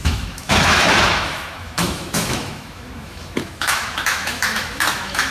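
Thuds and knocks on a wooden gymnastics balance beam as a gymnast moves along it. The loudest is a heavy thud about half a second in that echoes through the hall, followed by scattered sharper knocks and a quick run of taps in the last two seconds.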